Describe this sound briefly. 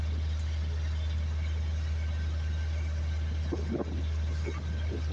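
Fishing boat's engine running steadily under way, a constant low drone, with water rushing along the hull.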